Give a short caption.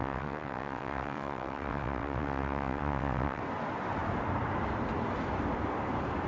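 Steady street traffic noise: a low, even rumble of passing road vehicles.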